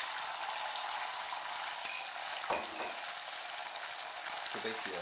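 Beaten egg frying in hot butter in a stainless steel pan: a steady, high sizzle. A brief knock comes a little under three seconds in.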